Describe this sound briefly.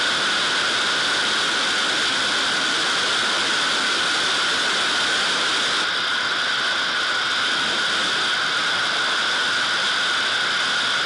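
Airflow rushing over a camera mounted outside on the fuselage of a Nimbus-2 glider in flight: a loud, steady rush of wind carrying two steady high whistling tones.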